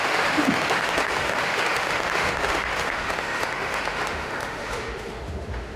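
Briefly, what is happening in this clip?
Audience applauding, with a few sharper single claps standing out.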